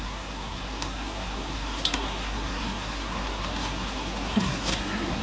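A person chewing a mouthful of Ramly burger, with faint wet mouth clicks, over a steady low room hum. A short falling 'mm' comes about four and a half seconds in.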